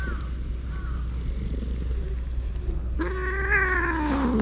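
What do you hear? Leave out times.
Domestic cats meowing.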